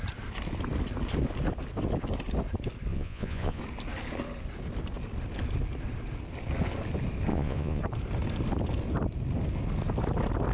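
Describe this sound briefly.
Wind buffeting the microphone of an action camera on a mountain bike descending a dirt trail, with the tyres running over dirt and frequent knocks and rattles from the bike over roots and bumps.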